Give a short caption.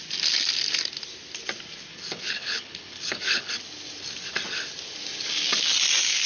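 A knife cutting through a crusty baguette on a wooden chopping board, in short crunchy strokes.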